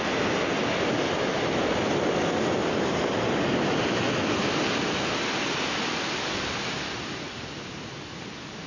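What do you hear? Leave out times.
High-tide ocean surf breaking and washing up the sand in two long surges.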